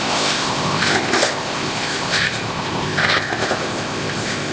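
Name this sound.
broom sweeping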